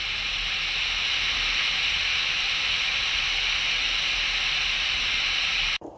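Steady hiss from a handheld voice recorder playing back its recording through its small speaker, cutting off abruptly about six seconds in when playback stops.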